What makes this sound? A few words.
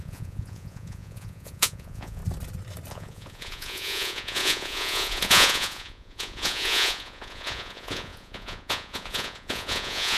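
masking paper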